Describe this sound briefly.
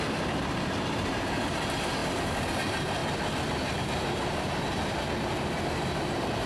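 Freight train of tank cars and covered hoppers rolling past close by: a loud, steady rumble of steel wheels running on the rails.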